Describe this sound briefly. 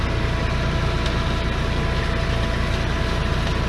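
Tractor-mounted hammer-flail mulcher running under load and shredding grass and brush, over the steady low rumble of the tractor engine, with a constant mid-pitched hum and scattered sharp clicks and cracks of material being broken up.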